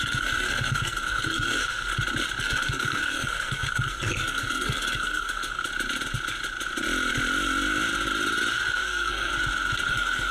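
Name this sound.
dirt bike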